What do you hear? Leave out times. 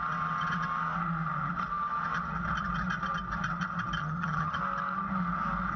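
Off-road race car's engine running steadily at speed, heard from inside the cockpit, with constant rattling and clatter as it drives over rough dirt.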